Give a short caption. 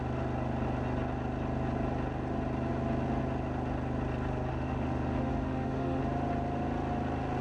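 ATV engine running steadily while riding a gravel trail, with a high whine that wavers slightly up and down in pitch.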